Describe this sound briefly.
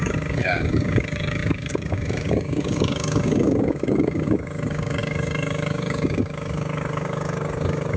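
A boat engine running at a steady speed.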